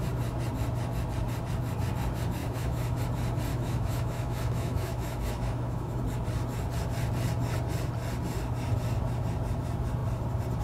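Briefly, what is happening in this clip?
Soft 8B graphite pencil shading on drawing paper: faint, quick, repeated rubbing strokes as the dark cast shadow is built up. A steady low hum runs underneath.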